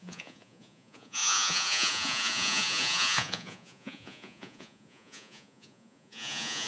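Small DC gear motors of an Arduino motor-shield robot car running in two bursts of about two seconds each as the car drives, with light clicks and knocks in between.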